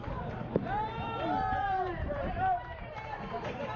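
A baseball bat strikes the ball once, a short sharp hit about a second in, followed by several voices shouting and cheering as the batter runs.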